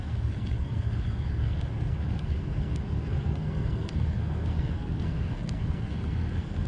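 Wind buffeting the microphone: a steady low rumble, with faint light ticks scattered through it.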